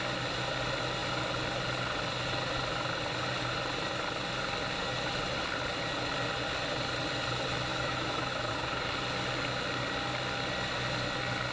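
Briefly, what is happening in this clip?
Bell 430 helicopter's twin turboshaft engines and rotor running steadily: a constant drone with steady whining tones that does not change pitch or level.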